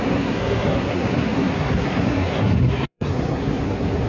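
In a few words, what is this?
river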